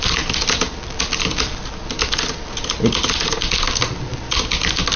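Typing on a computer keyboard: quick runs of key clicks with brief pauses between them as a terminal command is entered.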